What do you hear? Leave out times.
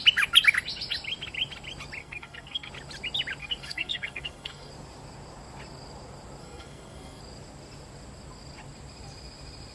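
Bulbul calling.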